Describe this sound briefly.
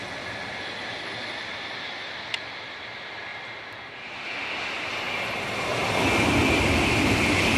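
Passing trains: a JR limited express on the Tokaido Main Line swells and fades in the distance.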